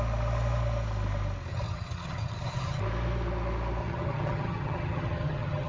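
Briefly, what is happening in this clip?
JCB 3DX backhoe loader's diesel engine running under load as the machine pushes and levels soil with its front bucket.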